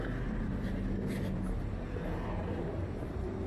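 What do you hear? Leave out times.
A car passing on the street.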